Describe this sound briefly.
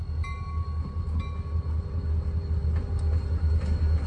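CSX diesel freight locomotives approaching a grade crossing, their engines rumbling louder as they draw near and pass close.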